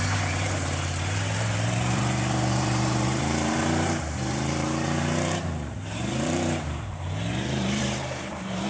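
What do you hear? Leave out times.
Chevrolet K1500 pickup's engine revving up and falling back over and over as the truck spins its wheels on snow and slush.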